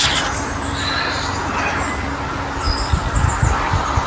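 Small birds chirping and twittering over a steady outdoor hiss. There is a sharp click about a third of half a second in, and a run of low thumps in the second half.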